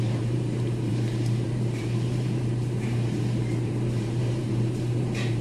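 Steady low mechanical hum of room noise, with a faint rustle near the end as a vinyl decal is handled and pressed on.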